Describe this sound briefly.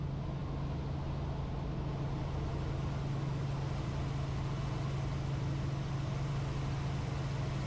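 Helicopter in flight: a loud, steady drone of engine and rotor with a strong low hum under an even hiss.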